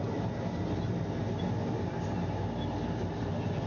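Inside the carriage of an MTR East Rail Line MLR electric train pulling out of a station: a steady, loud low rumble of the running gear and wheels on the track.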